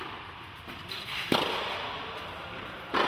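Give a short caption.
Tennis balls being struck with rackets.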